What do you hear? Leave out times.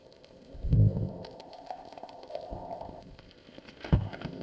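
Muffled underwater sound from a submerged camera while snorkeling: low rumbling and gurgling water with irregular knocks and bumps.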